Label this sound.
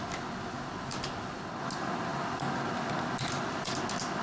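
keyboard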